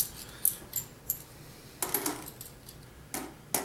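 Half-dollar coins clinking against one another as they are shuffled in the hand and set onto a stack: scattered light metallic clinks, a few close together about two seconds in and a sharper pair near the end.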